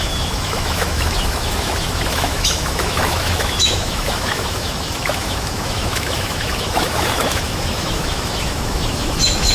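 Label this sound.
moorhen chick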